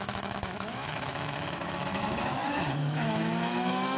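Two drag-racing cars launching off the line and accelerating hard down the strip. Rapid popping comes first, then the engines' pitch climbs, drops at a gear shift about three seconds in and climbs again.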